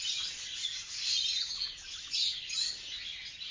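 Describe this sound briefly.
Budgerigars chirping in a continuous, high-pitched chatter of quick cheeps, while the parents feed their newly hatched chicks in the nest box.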